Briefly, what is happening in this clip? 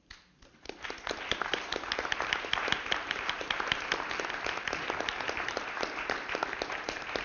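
Audience applauding.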